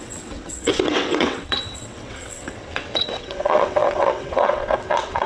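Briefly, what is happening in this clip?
Small glass essential-oil bottles and their plastic caps handled on a hard tabletop.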